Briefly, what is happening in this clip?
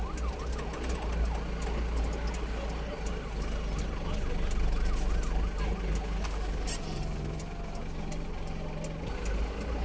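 Motor vehicle engine and road noise on a winding hill road, running steadily.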